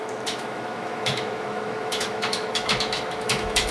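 Keys clicking on a computer keyboard: a few taps at first, then quick typing from about two seconds in, over a steady low hum.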